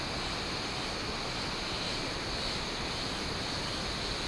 蓬萊溪生態園區, Nanzhuang Township - Ecological protection area
Ecological protection area, Cicadas, Insects, The sound of birds, Traffic sound, Binaural recordings, Sony PCM D100+ Soundman OKM II